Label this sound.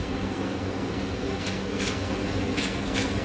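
freight train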